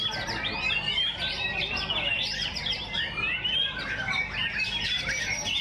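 White-rumped shama (murai batu) singing a fast, unbroken stream of whistles, chirps and sliding notes, including the loud burst phrases that fanciers call 'tembakan' (shots).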